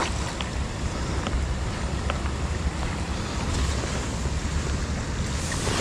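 Creek water rushing with wind buffeting the microphone: a steady noise over a low rumble, with a few faint ticks.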